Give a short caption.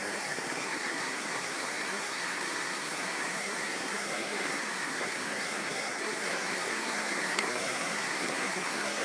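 Steady rush of water from the Vauréal waterfall.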